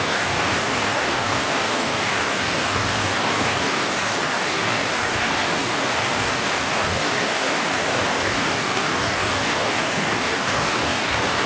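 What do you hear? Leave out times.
Steady rush of running creek water.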